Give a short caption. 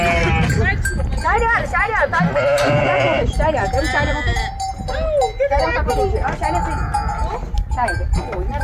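A pen of sheep and goats with their young lambs and kids bleating, several calls overlapping.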